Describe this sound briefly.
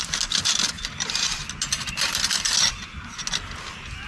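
Tubes and joints of a folding metal camp frame clinking, rattling and clicking as they are handled and fitted together, in irregular bursts of sharp knocks with short pauses between them.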